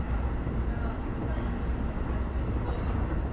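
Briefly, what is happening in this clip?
Inside a Sotetsu commuter train running at about 70 km/h: a steady low rumble of wheels on rails, with scattered sharp clicks.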